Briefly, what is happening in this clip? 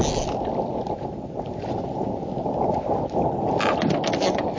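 Wind buffeting the microphone over water sloshing against a small boat's hull: a steady, low rushing.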